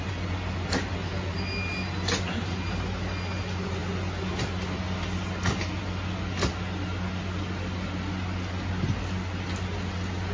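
A steady low mechanical hum, with a few sharp clicks and taps as a wooden picture frame is handled and fitted on a workbench.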